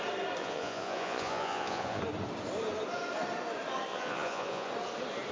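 Many voices talking at once, echoing in a large sports hall, with a few dull thuds.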